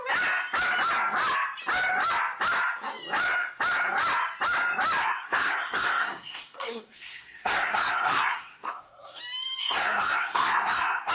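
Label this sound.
dog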